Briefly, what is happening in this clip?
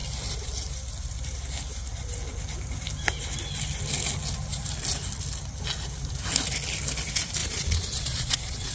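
Footsteps crunching and clicking on loose creek gravel, irregular and scattered, over a low steady rumble.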